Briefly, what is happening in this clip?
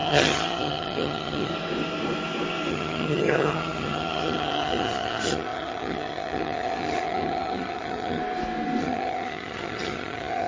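CoreXY 3D printer running a print: its fans give a steady whine while the stepper motors hum and shift in pitch as the print head moves back and forth. A few brief clicks are heard along the way.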